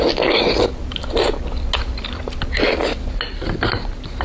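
A person eating roasted beef bone marrow at close range: wet chewing and mouth sounds, broken by short sharp clicks and smacks at irregular intervals.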